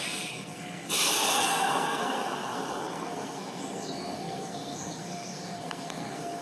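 A deep breath through the nose about half a second in: a sudden rush of air that fades away over two to three seconds, followed by a faint quiet background.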